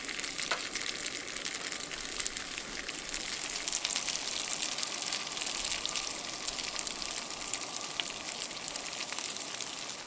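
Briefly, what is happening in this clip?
Pasta and broccoli sizzling in a frying pan on a camp stove, a steady hiss.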